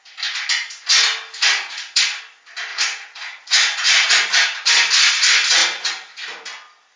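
Sheet-metal bandsaw stand being rocked and shifted on its wheeled base: a run of rough metal scrapes and rubs, one or two a second, stopping near the end.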